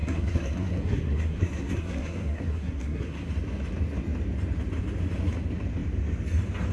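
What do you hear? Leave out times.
Freight train's gondola cars rolling past at close range: a steady, loud, low rumble of steel wheels on rail, with the clickety-clack of wheels over the track joints.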